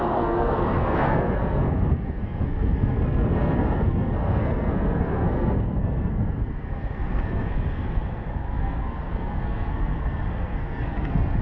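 Wind buffeting the action camera's microphone in paragliding flight: a loud, steady, low rumble of rushing air.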